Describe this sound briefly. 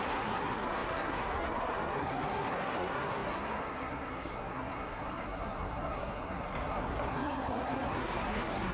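Road traffic on a snow-covered city avenue: cars pass one after another, each swelling and fading.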